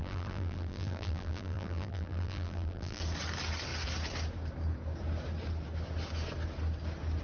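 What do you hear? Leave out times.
A fabric harness pouch and its packing stuffing being handled.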